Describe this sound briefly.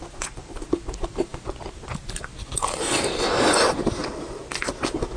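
Close-miked eating sounds from a strawberry-shaped mousse cake: soft wet mouth clicks and smacks.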